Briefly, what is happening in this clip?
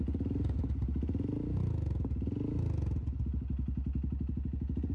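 Honda CRF150L's single-cylinder four-stroke engine running through a Norifumi NF series aftermarket exhaust.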